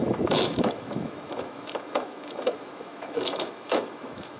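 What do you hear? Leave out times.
Handling noises at the open cockpit of a Zenith STOL CH 750 light aircraft.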